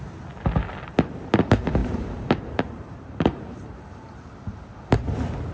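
Aerial fireworks shells bursting, an irregular run of sharp booms with rolling echoes. After a short lull, the loudest single bang comes about five seconds in.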